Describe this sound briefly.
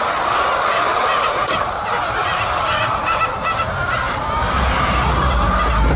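A flock of laying hens clucking and squawking continuously, many calls overlapping.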